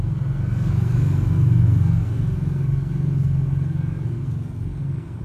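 A low rumble that swells to its loudest about one and a half seconds in and then slowly fades.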